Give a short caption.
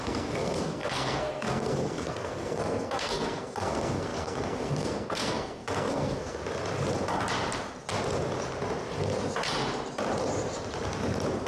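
Skateboard riding back and forth on a wooden mini ramp: a steady rumble of wheels on plywood.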